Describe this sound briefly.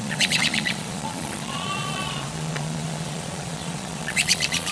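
Farm ambience: a livestock bleat.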